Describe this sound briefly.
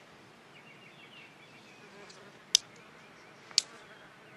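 A housefly buzzing faintly, broken by several sharp clicks of wooden chopsticks snapping shut at it.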